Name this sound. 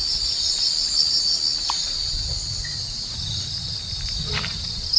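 crickets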